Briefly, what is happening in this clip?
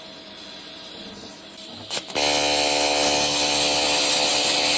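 TIG welding arc burning steadily with a dense, even buzz while filler rod is fed in by hand.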